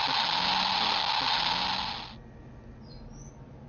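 Geiger counter crackling like static, its Geiger–Müller tube struck about 240 times a second at a dose rate near 120 µSv/h. The hiss cuts off suddenly a little past halfway, leaving a much quieter background.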